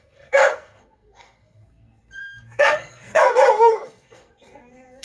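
A dog barking: two short barks near the start, then a louder run of barks about two and a half seconds in.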